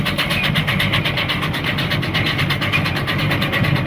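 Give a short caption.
Quarter-scale live steam locomotive, a copy of Denver & Rio Grande #268, running with its train of riding cars on 9-inch-gauge track.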